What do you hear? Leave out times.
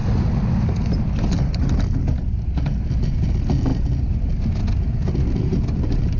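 DN iceboat's steel runners rumbling over the ice at speed: a loud, steady low rumble with wind on the microphone and scattered sharp ticks and crackles from the ice.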